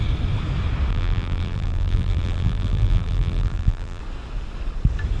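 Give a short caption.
Strong wind buffeting the microphone over the rush and splash of a Sunfish sailboat's bow wave as the boat planes fast on a reach in 20–25 mph wind.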